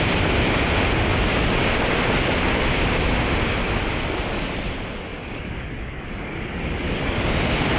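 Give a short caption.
Rush of airflow and propeller noise from an RC model plane in flight, picked up by a camera mounted on the plane with wind buffeting its microphone.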